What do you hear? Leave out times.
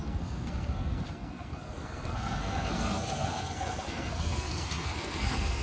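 DAF CF 480 tractor unit's diesel engine idling with a steady low rumble.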